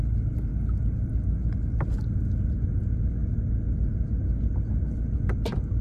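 Steady low rumble of a small boat's engine running, with a few faint ticks and one sharp tap near the end. The sound cuts out for a split second shortly before the end.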